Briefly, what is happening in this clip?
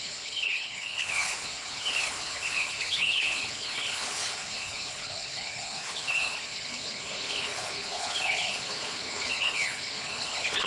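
Evening outdoor chorus: small birds chirping over and over, with a steady high insect drone beneath and a few short clicks.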